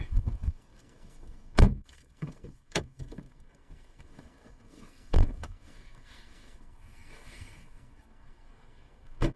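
Thunks and knocks of a car door being opened and shut from inside the car, with rumbling handling noise on the phone's microphone at first. The two loudest thunks come about one and a half and five and a half seconds in.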